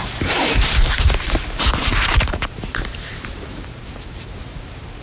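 Rustling and shuffling of someone moving and handling things close to the microphone, with a few soft knocks, dying away about three seconds in.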